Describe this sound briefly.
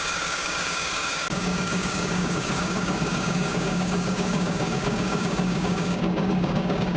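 Case steam traction engine venting steam.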